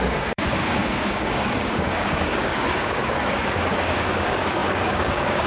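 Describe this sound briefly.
Model trains running past close by on a model railway layout: a steady, even rattling rush of wheels on the track.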